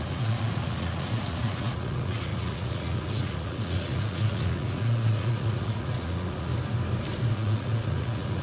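A pan of ragu sauce and spaghetti cooking on an induction hob: a steady low hum with an even simmering hiss over it. It cuts off suddenly shortly before the end.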